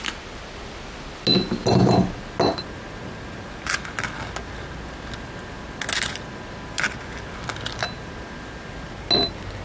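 Small metal lighter parts being fished out of a glass jar with pliers: a quick cluster of faint clinks of metal on glass about two seconds in, then scattered single light clicks and taps, and one more ringing clink near the end.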